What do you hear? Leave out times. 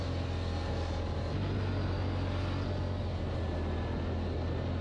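Polaris ATV engine running steadily while riding.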